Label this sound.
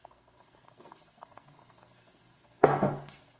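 mug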